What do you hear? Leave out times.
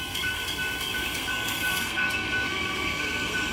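Long Island Rail Road electric multiple-unit train crossing a grade crossing. Its wheels rumble and clack over the rails while the motors give a whine that rises in pitch as it gathers speed.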